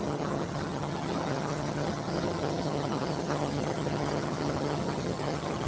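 Mountain stream rushing and churning over rocks: a steady, unbroken rush of water.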